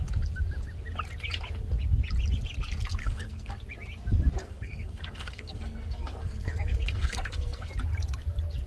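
Ducklings paddling and dabbling in water in a clay jar: small splashes and drips with short scattered calls, over a steady low rumble.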